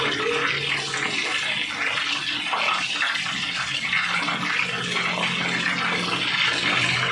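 Taro drink being poured from a cup through a mesh strainer bag into a plastic jug, the liquid running and splashing steadily.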